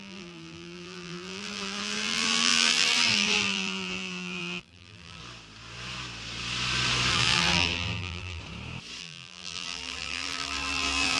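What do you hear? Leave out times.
Off-road race vehicles passing at speed on a dirt track, one after another, about seven passes in all. Each engine revs up as it approaches, changes pitch through gear shifts and fades away, with loud tyre and dirt hiss. Several passes break off abruptly as the next one starts.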